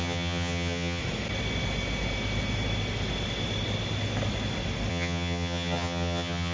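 Steady drone of rooftop air-conditioner outdoor units running: a low, even hum with faint steady high tones above it and a few faint clicks.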